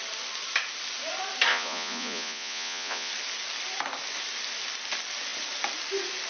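Yuca gnocchi in a mushroom and tomato sauce sizzling steadily in a frying pan, while a utensil stirs them and knocks against the pan several times.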